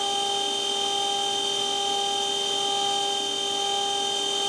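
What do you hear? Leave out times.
VFD-driven CNC spindle motor spinning up.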